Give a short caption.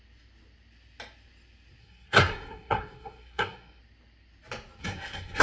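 Knocks and clatters from a glider chair's metal rocking mechanism being handled while its shipping zip ties are cut free with a box cutter.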